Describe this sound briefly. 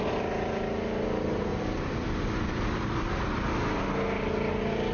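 Ford Mustang's engine and exhaust heard from inside the cabin, running loud under load at highway speed, its pitch rising and falling several times over steady road noise.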